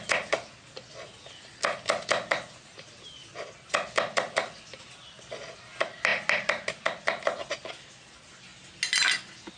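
Kitchen knife chopping chilies on a wooden cutting board, in bursts of several quick strikes with pauses of a second or so between. A short, louder swish just before the end.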